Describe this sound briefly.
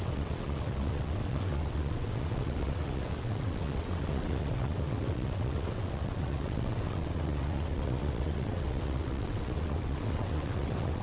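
Steady wind buffeting on a hood-mounted camera of a car driving at road speed, with road and engine noise underneath.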